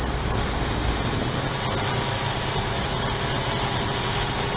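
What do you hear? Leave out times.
Syma X8-C quadcopter's motors and propellers whirring steadily in flight, picked up close by the 808 keychain camera mounted on the drone, with several held tones over a hiss.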